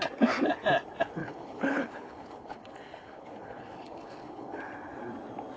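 Short clicks and rustles of hands working a wiring lead and its plug in among a motorcycle's frame and controls, mostly in the first two seconds, then quiet.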